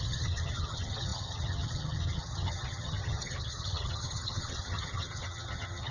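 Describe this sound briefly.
Garden hose running a steady stream of water onto coarse wood-chip mulch, a constant splashing hiss, in a drainage test where the water filters down through the mulch and aggregate base.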